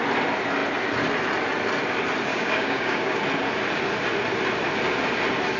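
Batala-made 8 ft heavy-duty V-belt-driven lathe running with its large chuck spinning: a steady mechanical running noise from the drive, with faint high ticks recurring a few times a second.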